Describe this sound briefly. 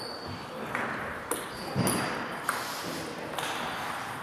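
Table tennis ball clicking off the table and the players' bats in a rally.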